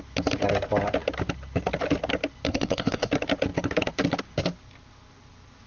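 Keys being typed on a computer keyboard in quick runs of strokes with short pauses between them. The typing stops about four and a half seconds in.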